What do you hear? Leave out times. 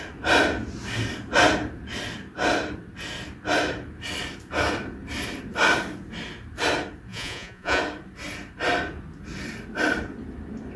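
A man panting hard, out of breath from ab exercises.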